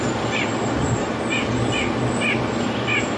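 Ospreys at the nest calling a series of short, high whistled chirps, roughly one every half second, over a steady low background hum.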